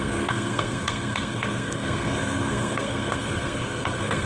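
Sharp metallic clicks in two short runs, about three or four a second, from hand work on the bolted clamp of the propeller shaft, over a steady low hum.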